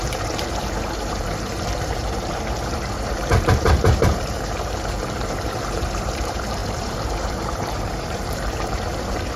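Chicken frying in a pot with a steady sizzle, broken about three and a half seconds in by a quick run of about five spoon knocks against a bowl or the pot rim as the spiced yogurt mixture is scraped in.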